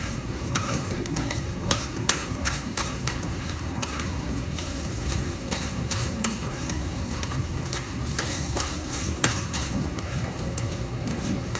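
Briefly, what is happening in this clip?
Garlic slices sizzling in oil on a hot steel teppanyaki griddle, with frequent light clicks and scrapes of two steel spatulas against the plate as the slices are turned and gathered.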